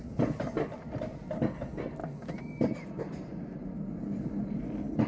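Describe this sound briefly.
Alpine coaster sled being hauled uphill on its steel tube track: a steady rumble and rattle with frequent clacks.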